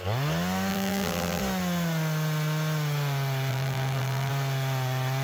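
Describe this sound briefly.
Husqvarna 445 50cc two-stroke chainsaw revved in a series of quick throttle blips, dropping back to a lower idle between them.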